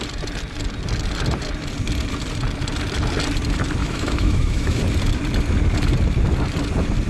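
Mountain bike riding fast down a rocky dirt trail: tyres crunching over gravel and the bike rattling over the rough ground, with wind rushing on the microphone. The noise grows louder through the run as the bike picks up speed.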